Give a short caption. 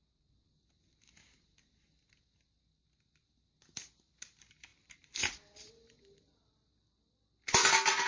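Plastic clicks from a Lego pistol's mechanism as it is cocked and fired, several single snaps spread apart.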